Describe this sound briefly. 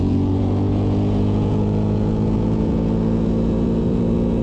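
Yamaha Raptor 700 ATV's single-cylinder four-stroke engine running at road speed.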